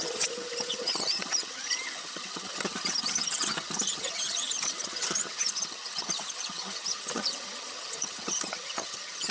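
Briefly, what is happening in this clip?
Graphite pencil scratching and sketching on paper, sped up, so the strokes come as a fast run of chirpy, squeaky scratches.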